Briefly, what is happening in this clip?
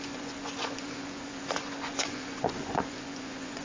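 A small cardboard blind box being opened by hand: packaging scraped, torn and crinkled.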